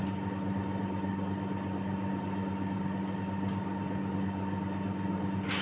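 Steady machine hum, with a thin steady tone above it and a few faint clicks. A voice cuts in near the end.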